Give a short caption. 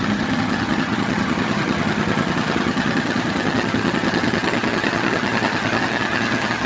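A 1997 Suzuki TL1000S's 90-degree V-twin engine idling steadily through a Two Brothers Racing aftermarket exhaust.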